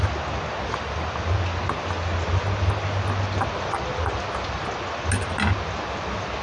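Small clicks and taps of a screwdriver and wire ends against a plastic screw-terminal block, scattered and faint over a steady hiss, with two sharper clicks about five and a half seconds in.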